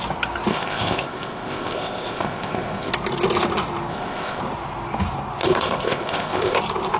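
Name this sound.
car keys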